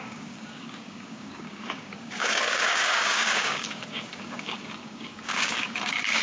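Takeaway food packaging being handled, crinkling and rustling in two spells: a loud one lasting about a second and a half, and a shorter, clicky one near the end.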